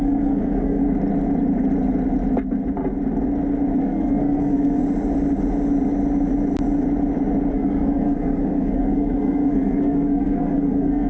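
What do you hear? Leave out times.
Diver propulsion vehicle's electric motor and propeller running underwater, a steady hum.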